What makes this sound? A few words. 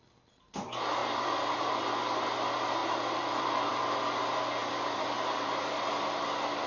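dip tank agitator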